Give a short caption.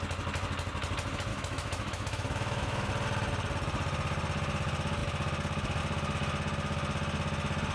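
The 7 HP single-cylinder four-stroke petrol engine of a YA-OKE WP30 water pump running just after being started.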